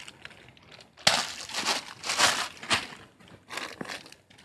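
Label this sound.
rustling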